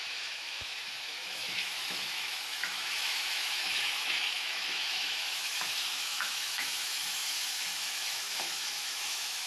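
Beef sizzling steadily as it wet-fries in a saucepan, stirred with a wooden spoon that knocks lightly against the pan several times.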